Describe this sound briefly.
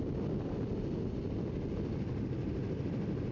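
Helicopter in steady flight, heard close up: loud, unchanging rotor and engine noise.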